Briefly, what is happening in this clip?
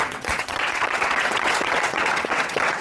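Audience applauding, many hands clapping.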